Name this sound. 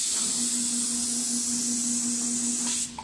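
spray gun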